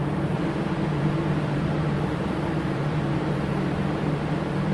ferry, arrival, funnel at car deck
recorded on night ferry trelleborg - travemuende, august 10 to 11, 2008.